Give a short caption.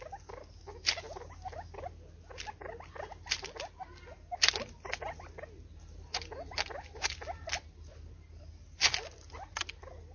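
Natal spurfowl pecking at seed and maize kernels on a feeder stump and plastic container: irregular small taps and clicks, with about five sharper, louder knocks spread through.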